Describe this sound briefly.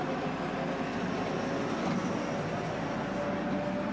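City transit bus driving along the road, heard from inside at the front: steady engine and road noise with a whine that rises slowly and evenly in pitch.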